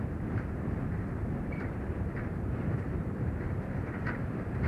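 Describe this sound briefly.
Canadian Pacific hi-rail truck travelling along the railway track.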